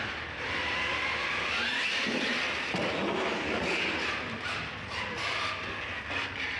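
Radio-controlled monster trucks racing on a concrete floor, their electric motors whining up and down with the throttle, with a sharp knock about three seconds in.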